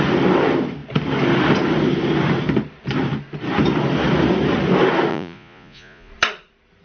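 Upturned plastic bowls scraping and sliding across a tabletop as they are shuffled around, in several long strokes, then a single sharp knock near the end.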